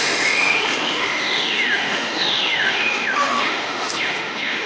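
A bird calling in a repeated series of descending whistles, each note sliding down and ending on a short held tone, over steady forest background noise.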